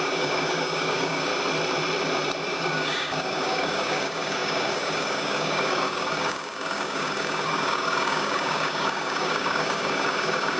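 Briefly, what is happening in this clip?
Milling machine spindle running steadily while a twist drill cuts into an aluminium block, a steady mechanical hum with several held tones.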